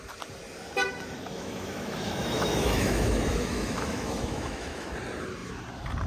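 A short horn toot about half a second in, then a motor vehicle passing close by, its noise swelling to a peak midway and fading away.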